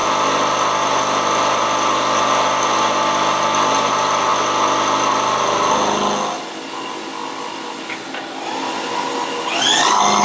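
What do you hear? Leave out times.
A metal shop machine.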